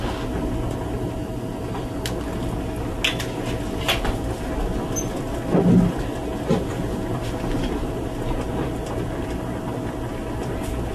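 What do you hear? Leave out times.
A pot of water at a rolling boil with angel hair pasta cooking in it, under a steady low hum.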